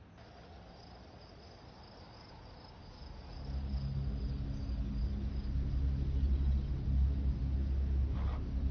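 A low, steady rumbling drone fades in about three seconds in and holds, with a faint high chirping hiss above it early on.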